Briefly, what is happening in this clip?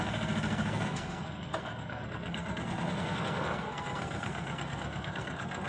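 Mini tractor's diesel engine running and working under load as its front loader digs and lifts dirt, the engine note swelling and easing several times.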